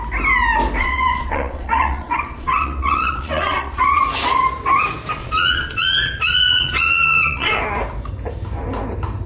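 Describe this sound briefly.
Young puppy crying.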